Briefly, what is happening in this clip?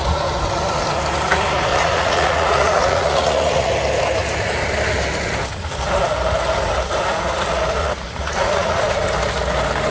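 A plastic toy trailer truck's wheels rolling and rattling over wet, gritty ground as it is pulled along.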